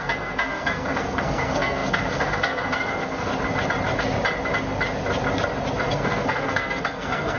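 Cleaver slicing lemongrass into thin rings on a thick wooden chopping block: quick repeated knocks, several a second, over a steady loud hiss and hum.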